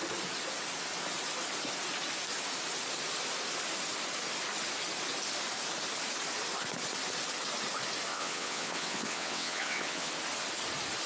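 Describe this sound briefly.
Heavy rain falling in a steady hiss.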